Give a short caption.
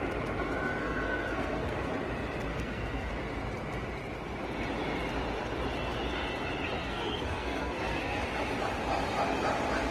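O-gauge model trains running on a three-rail modular layout: a steady rolling rumble of wheels on track.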